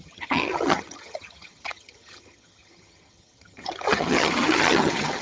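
A large dog bounding and lunging through shallow river water, splashing heavily: a burst of splashing in the first second, a quieter stretch, then a longer run of heavy splashing from about four seconds in.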